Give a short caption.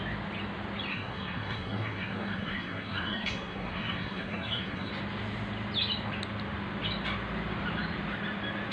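Electric fan running: a steady airy whoosh with a low motor hum. Short high chirps come and go over it throughout.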